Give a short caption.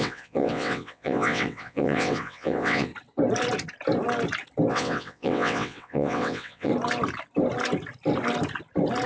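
Brastemp 15 kg top-load washing machine agitating a wet queen-size bedspread on its Turbo wash setting: water and fabric sloshing in quick, regular back-and-forth surges as the wash plate reverses.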